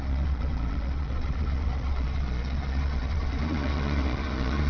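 75 hp outboard motor running steadily, heard from aboard the open boat under way, together with wind and water noise. Its steady engine note comes up a little stronger after about three and a half seconds.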